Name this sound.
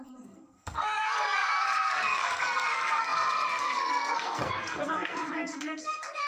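children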